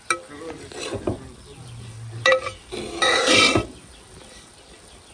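A slotted metal spoon scooping and turning cooked pilaf rice in a metal pot. There is a few light clicks, one sharp clink against the pot about two and a half seconds in, then a short scraping rustle through the rice.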